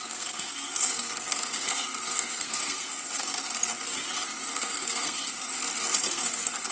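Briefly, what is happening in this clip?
Super 8 film projector running steadily: a rapid mechanical ticking from the film advance over a constant hiss.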